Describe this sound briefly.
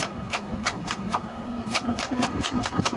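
Kitchen knife chopping an onion on a plastic cutting board.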